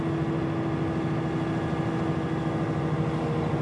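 Volvo C-series crawler excavator's diesel engine running steadily, a constant low drone with a steady hum in it.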